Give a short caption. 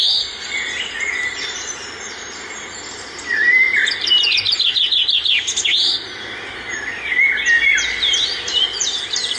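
Birds singing and calling.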